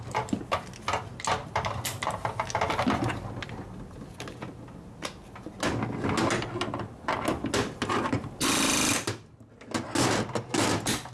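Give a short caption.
Clinks and clatter of steel tools and parts handled on a metal workbench.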